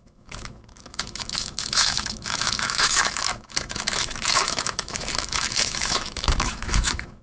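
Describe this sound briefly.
A foil Magic: The Gathering booster pack wrapper being torn open and crinkled by hand.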